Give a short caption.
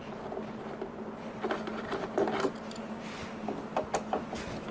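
Small screwdriver turning out screws from an Ender 2 Pro 3D printer's panel: scattered faint clicks and ticks of the tool and screws on metal and plastic.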